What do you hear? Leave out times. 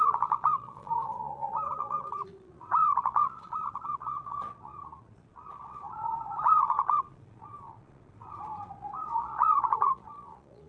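Several zebra doves (perkutut) cooing, their trilled, staccato calls overlapping and answering one another without pause.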